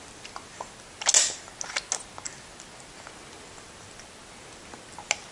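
A few clicks and wet smacks from a baby eating off a plastic-tipped spoon, with one sharp click about a second in and another near the end.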